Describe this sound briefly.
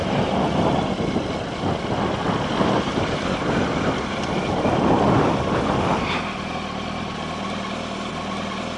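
Motorcycle engine running at low speed as the bike rolls in and slows.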